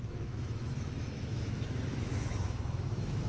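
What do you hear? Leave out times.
Motorcycle engine of a Philippine motorcycle-sidecar tricycle running steadily close by.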